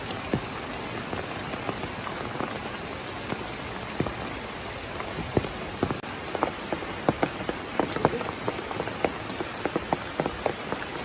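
Heavy rain falling, a steady hiss with many sharp drops striking close by. The close drop hits grow thicker from about six and a half seconds in.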